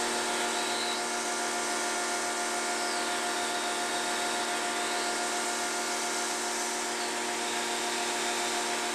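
Muc Off electric pressure washer running with the trigger held: a steady motor whine over the hiss of the water jet spraying a mountain bike.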